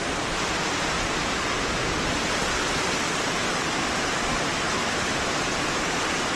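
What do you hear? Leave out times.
Small waterfall cascading down rock into a creek: a steady, unbroken rush of water.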